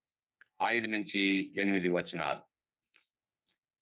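A man's voice speaking for about two seconds over a video-call connection, cut off to dead silence either side, with a couple of faint clicks.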